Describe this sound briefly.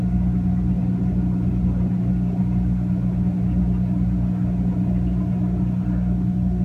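Motorized roller shade's tubular motor humming steadily as the blackout shade lowers.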